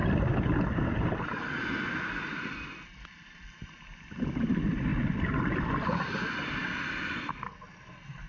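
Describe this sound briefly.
A scuba diver breathing through a regulator underwater.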